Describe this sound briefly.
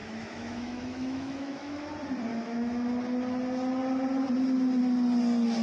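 Suzuki GSR 750 inline-four on a full aftermarket exhaust with the catalytic converter deleted, accelerating hard through the gears.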